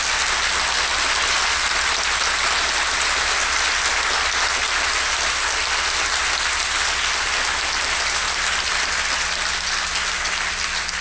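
Audience applauding steadily, the clapping dying away near the end.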